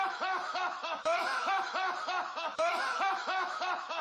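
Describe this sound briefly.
A man's hearty, high-pitched laughing from a film soundtrack. The same short stretch of laughter is looped over and over without a break.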